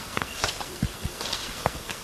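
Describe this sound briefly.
Footsteps on soil among vegetation, with leaves and vines brushing and rustling against the moving camera operator: irregular clicks and a few longer swishes.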